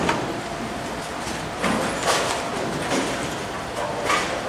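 Bowling-alley din: a steady rumble of balls rolling on the lanes, broken by a sharp knock at the start and clattering crashes about two seconds in and again near the end.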